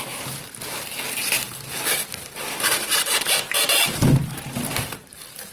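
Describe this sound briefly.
Plastic wrapping crinkling and rustling in irregular bursts as a plastic-bagged bench grinder is handled and lifted out of its box.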